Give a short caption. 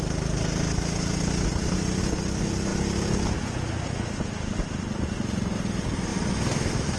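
Racing kart engine heard from the kart itself, running under throttle with its pitch climbing slowly.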